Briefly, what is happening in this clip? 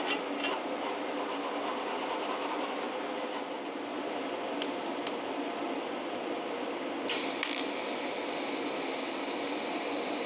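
A Scotch-Brite pad rubbing over a radiator's metal tank in uneven strokes.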